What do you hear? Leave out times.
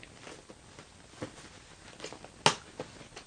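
Light clicks and taps of clear plastic diamond-drill storage containers being handled in a storage case.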